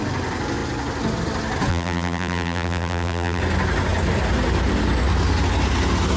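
A truck engine running with a low, steady hum that grows louder about three and a half seconds in.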